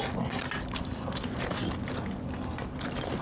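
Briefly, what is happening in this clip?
Eating by hand: chicken being torn and chewed, with irregular sharp clinks of metal rings and bracelets against steel plates.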